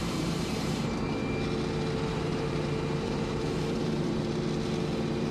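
Sawmill's power unit running steadily, a loud even engine hum. A hissing noise over it fades out about half a second in.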